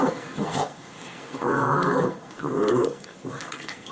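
Dog growling in three short bursts, the longest about halfway through.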